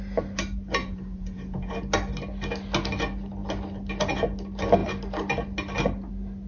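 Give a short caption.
Scattered clicks, taps and knocks of metal parts and a hand tool being handled on a Pfaff 1229 sewing machine during reassembly, over a steady low hum.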